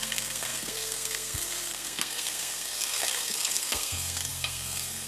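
Olive oil sizzling steadily as minced onion, garlic and chopped chili pepper fry in a nonstick pan, with a few light knocks as the pan is moved and shaken on the burner.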